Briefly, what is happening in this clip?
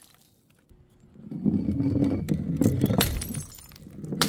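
A string of about nine separate smashes and splashes: painted glass mason jars breaking, and paint-filled balloons bursting on a board of upright nails and splattering.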